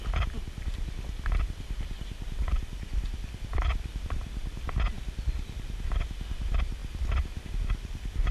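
Regular footsteps on a bitumen road, roughly one a second, over a steady low rumble of movement and wind on a body-worn camera's microphone.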